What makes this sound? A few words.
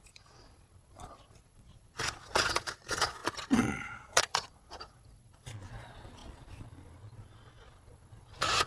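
drill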